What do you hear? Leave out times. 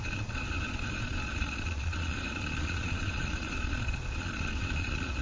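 2.5-inch IBM Travelstar laptop hard drive in an iBook G4, spinning with a steady faint high whine and a few scattered faint seek clicks as it works during boot.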